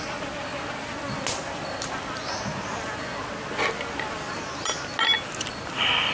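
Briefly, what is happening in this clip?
Metal spoon clicking and scraping against raw chicken wings and a wooden chopping board while marinade is spooned on.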